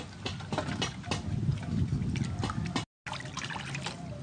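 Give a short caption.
Water splashing and dripping in a metal basin as large sea snails are rubbed and rinsed by hand.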